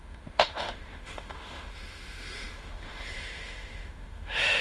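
Close breathing sounds: a short snort about half a second in, and a long breathy sigh starting near the end.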